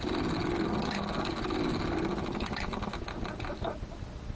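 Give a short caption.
Circular sock machine being hand-cranked during a cast-on.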